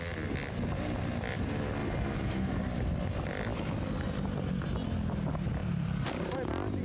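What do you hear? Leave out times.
Several motorcycle engines running and revving, their pitch rising and falling repeatedly, with the voices of a crowd.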